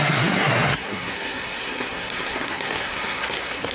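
A sedan's engine and road noise as it drives close past for about a second, then the sound cuts to a quiet, even background with faint scattered ticks.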